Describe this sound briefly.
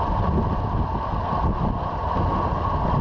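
Steady rush of wind on a bike-mounted camera's microphone and road-bike tyres rolling on asphalt at racing speed, with a few faint clicks.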